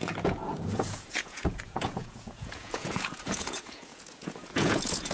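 Footsteps on grass and rustling handling noise, with scattered clicks and knocks as a car's rear door is opened.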